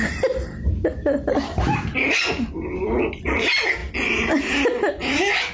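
Dog growling with short yips, a quick run of uneven calls.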